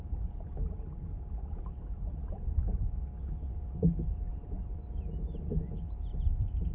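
Water lapping and trickling along the hull of a small wooden sailing skiff moving slowly in light wind, over a low steady rumble. One soft knock about three and a half seconds in.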